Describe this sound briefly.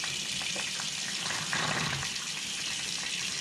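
Cold-water faucet running full into a utility sink, the water hissing and spitting with air in the line after a new well pump was fitted.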